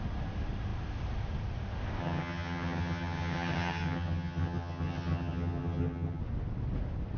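Car driving along a road: steady road and wind noise, with wind buffeting the microphone. A brief swell of hiss comes about two and a half to four and a half seconds in.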